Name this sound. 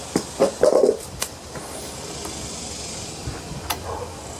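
parts handling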